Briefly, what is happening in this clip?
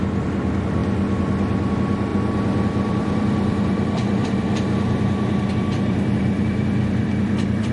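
Lyd2 narrow-gauge diesel locomotive engine running steadily as it hauls passenger cars past, with a faint whine above the engine note and scattered light clicks.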